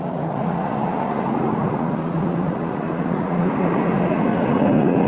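BMW E46 M3's S54 straight-six, fitted with Supersprint race headers and an Eisenmann sport muffler, running hard in the distance and growing steadily louder as the car approaches.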